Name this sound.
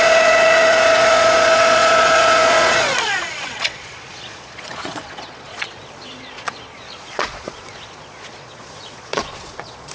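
log splitter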